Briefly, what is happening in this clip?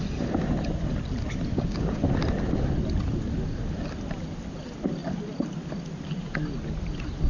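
Wind buffeting the microphone with a steady low rumble, plus scattered knocks and clicks from handling fishing tackle.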